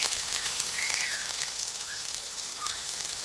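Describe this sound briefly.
Slices of homemade pork luncheon meat frying in hot oil in a nonstick pan over high heat: a steady sizzle with many small crackles and pops.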